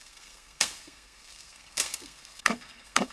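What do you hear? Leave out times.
Machete chopping into a green bamboo pole: a few spaced blows.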